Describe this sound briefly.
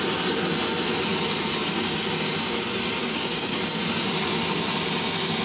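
Handheld gas blowtorch burning with a steady hiss as its flame singes the skin of a whole plucked chicken.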